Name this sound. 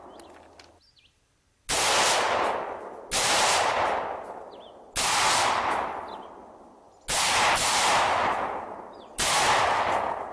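rifle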